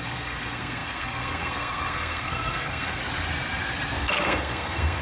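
Tokyu Setagaya Line tram heard from inside the cab: a steady low hum with a faint rising whine from the traction motors as it pulls away, and a single sharp clack about four seconds in.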